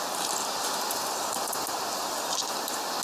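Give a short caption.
Great tit at a mesh-bag bird feeder: scattered light, sharp taps and clicks from its beak and feet on branch and feeder, coming in small clusters, over a steady faint hiss.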